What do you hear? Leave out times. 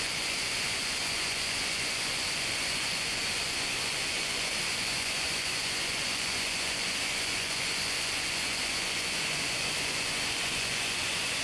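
Blade 180 QX micro quadcopter's motors and propellers in flight, picked up by its onboard camera's microphone as a loud, steady hiss with a high whine.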